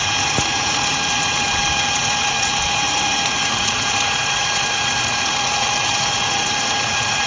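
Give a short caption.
Ryobi cordless impact driver's motor spinning with no load, a steady, even whine, while water sprays over the tool and its uncovered battery board with a constant hiss.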